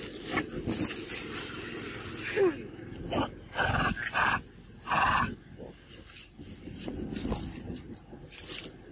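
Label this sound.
monkey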